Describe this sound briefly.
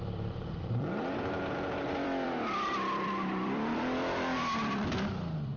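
Car engines revving hard on the street: first a BMW sedan.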